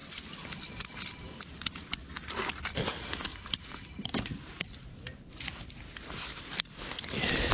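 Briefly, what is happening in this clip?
Water sloshing and trickling at an ice-fishing hole, with many small clicks and crunches of slush and ice as things are handled at the hole.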